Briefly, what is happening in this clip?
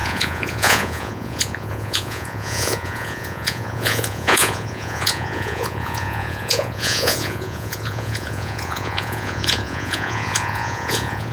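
Clam shells clicking as cooked clams are pried open by hand, mixed with chewing.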